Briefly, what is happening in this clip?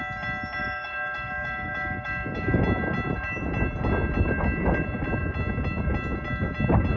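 Commuter train sounds with wind buffeting the microphone in uneven low gusts.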